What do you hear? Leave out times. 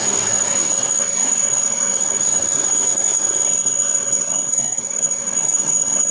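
Freight train of enclosed car-carrier wagons rolling past on the rails, a steady rumble of wheels on track.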